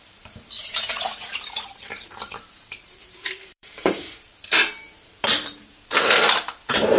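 Water poured from a bottle into a metal cook pot, followed by several loud metallic clanks and scrapes as the pot, handles rattling, is lifted and set down on a wire pot stand over a meths stove.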